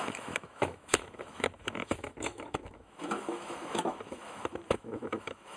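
Irregular clicks, taps and light scraping of hands and a screwdriver working wires into the switch opening on a cement mixer's housing.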